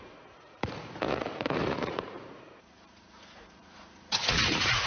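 Fireworks going off: a sharp bang about a second in, followed by crackling that dies away. About four seconds in, a sudden loud burst of dense crackling begins.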